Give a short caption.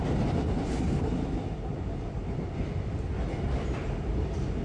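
Seoul Metro Line 4 train with GEC Alstom GTO VVVF traction inverters, heard from inside the passenger car as it accelerates.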